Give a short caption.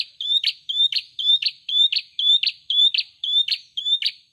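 Caged prenjak singing.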